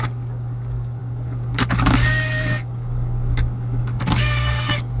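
Pen-style electric precision screwdriver's small motor whirring in two short bursts of under a second each, with a light click just before the first.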